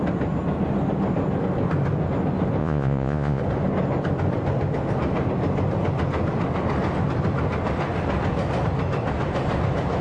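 JR 115 series electric train approaching over a steel girder bridge: a steady loud rumble, with wheel clicks that start about one and a half seconds in and come more often toward the end.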